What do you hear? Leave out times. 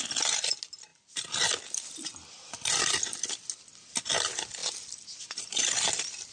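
A hand digging tool scraping and striking into root-filled soil in repeated quick strokes, some of them clinking against buried bottle glass.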